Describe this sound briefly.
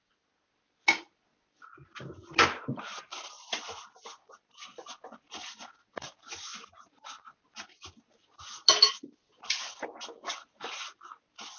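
Metal spoon scraping and tapping against a glass mixing bowl as thick batter is spooned into silicone molds.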